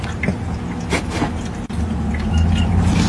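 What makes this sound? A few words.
cat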